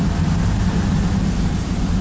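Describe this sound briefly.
Leyland PD2 double-decker bus under way, its six-cylinder Leyland O.600 diesel engine running steadily, a constant low drone heard from inside the upper deck.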